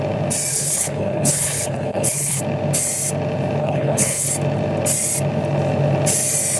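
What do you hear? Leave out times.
Repeated short bursts of paint spray hissing as small diecast model parts are coated, over a steady motor hum.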